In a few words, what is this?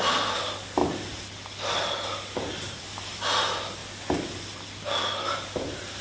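breathing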